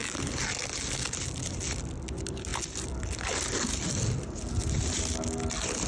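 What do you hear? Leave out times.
Clear protective plastic film being peeled off a glossy bucket seat shell, crackling and crinkling in irregular bursts as it tears away and crumples in the hand.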